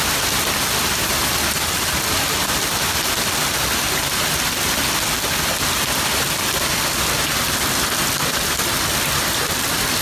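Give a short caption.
Typhoon rain falling steadily: a dense, even hiss with scattered sharper ticks of drops striking nearby surfaces.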